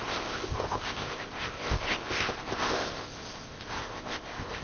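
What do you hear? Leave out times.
Rustling and handling noises from winter clothing and hands working over the ice hole, with a few soft knocks.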